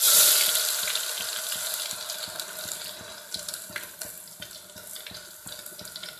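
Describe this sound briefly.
Deep-frying in hot oil in an aluminium pot.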